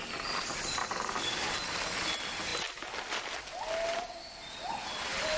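Rainforest ambience: a dense chorus of insects, joined from about four seconds in by a repeated short call that rises and then holds its pitch.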